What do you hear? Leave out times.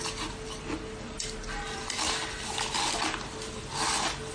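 Frosted coloured ice being bitten and chewed: a rapid, irregular run of crisp crunches, over a faint steady hum.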